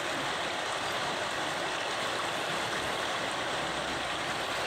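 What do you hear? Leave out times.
Shallow river water flowing steadily over a stony, weedy bed, an even rushing babble.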